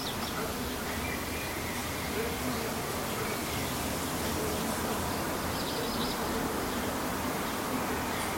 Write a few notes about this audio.
The place is located in the middle of the lively district Gesundbrunnen/Wedding and expresses itself through a mix of urban sounds like cars and talking people but also through a touch of nature with bird sounds and rustling trees. Sometimes it feels like you left the city already...